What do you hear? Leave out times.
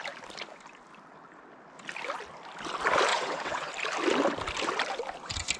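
Shallow river water sloshing and splashing close by, with a few small knocks.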